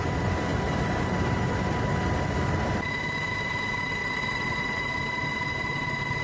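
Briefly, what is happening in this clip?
Helicopter running, with a heavy low rumble and a steady high turbine whine. The sound changes abruptly several times.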